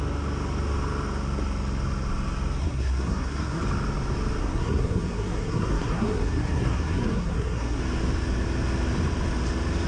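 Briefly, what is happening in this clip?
Snowmobile engine running under way, heard from the rider's seat, its pitch shifting with the throttle.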